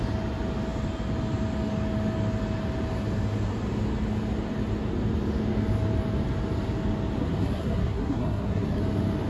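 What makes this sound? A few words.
jet engine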